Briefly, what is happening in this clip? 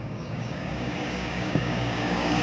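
A passing motor vehicle.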